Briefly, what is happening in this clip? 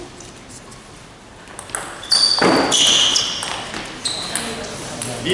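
Table tennis rallies: the ball clicking back and forth between bats and table in quick exchanges, four rallies in all. Most end in a loud burst of shouting and cheering.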